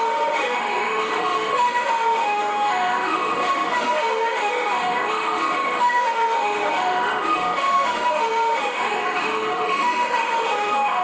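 A ring of six church bells rung in changes, one bell striking after another in an even, unbroken run of overlapping tones. The ringing is fair, though the middle bells sound slightly out of tune to the recordist.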